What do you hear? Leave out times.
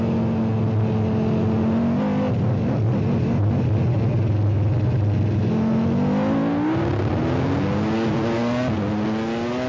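Red Bull Formula One car's engine running hard on the road.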